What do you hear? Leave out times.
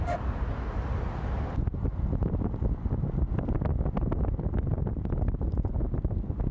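Wind rushing and buffeting over an action camera's microphone on a moving motorcycle, loud and steady.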